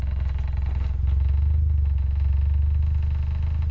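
A 2019 Toyota Corolla hatchback's 2-litre four-cylinder engine runs steadily through an aftermarket quad-tip exhaust, a low, even note heard from behind the car. It gets slightly louder about a second in and holds there.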